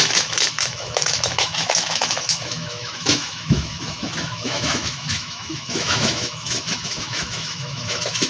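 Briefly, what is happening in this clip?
Plastic lure bags being handled.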